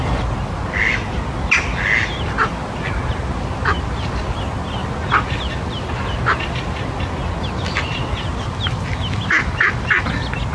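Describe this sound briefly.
Mallard hen and her ducklings calling.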